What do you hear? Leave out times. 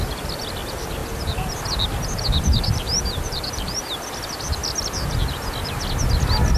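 Many small birds chirping together in a busy chorus of short, high notes.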